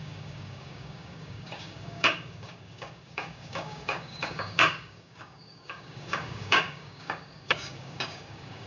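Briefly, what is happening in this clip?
Chef's knife chopping soaked wood ear mushrooms on a wooden cutting board.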